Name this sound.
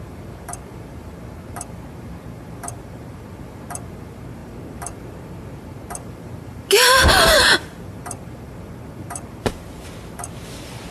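clock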